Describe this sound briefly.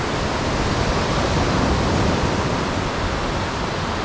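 Ocean surf breaking and washing up a sandy beach, a steady hiss.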